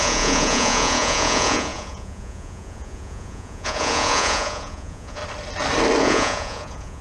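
Cordless reciprocating saw fitted with a FilletZall fillet blade, running while filleting fish: a run of about two seconds, then two shorter runs about four and six seconds in.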